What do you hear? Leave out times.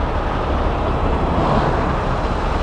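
Steady heavy motor-vehicle noise, an engine running along with road traffic.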